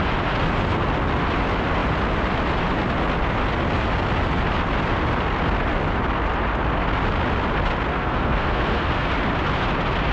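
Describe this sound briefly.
Wind buffeting the microphone of a camera on a moving bicycle: a loud, steady rushing and rumbling noise.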